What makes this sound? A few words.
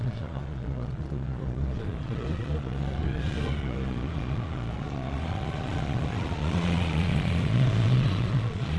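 car engine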